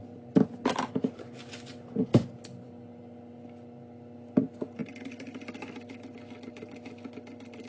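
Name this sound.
microwave oven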